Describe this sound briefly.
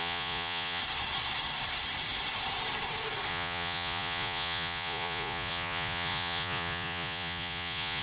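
Turbocharged Toyota Avanza Veloz 1.5's engine heard from inside the cabin at highway speed, a steady drone that steps up in pitch as the throttle opens.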